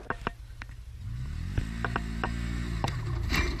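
Engine of a small off-road vehicle running under throttle, with scattered sharp knocks and clatters as it bounces over rough ground. Near the end a rush of noise rises as the vehicle starts to roll over.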